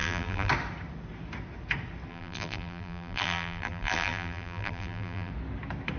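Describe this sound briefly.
Irregular sharp clicks and clacks of hand tools on plastic clips, connectors and hose fittings being worked loose in a car's engine bay, as the radiator fan shroud is disconnected.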